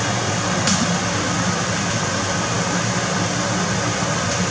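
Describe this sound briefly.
Scallops searing in hot, bubbling fat in a nonstick frying pan: a steady sizzle, with a few short, louder pops and spits scattered through it.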